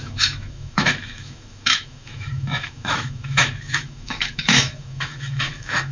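Chopped onion being swept by hand off a plastic cutting board into a stainless steel bowl: a string of short scrapes and light knocks, with one sharper knock a little after four and a half seconds in.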